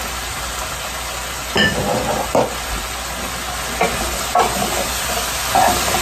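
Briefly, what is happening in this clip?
Stir-fry vegetables sizzling in a pan with a steady hiss.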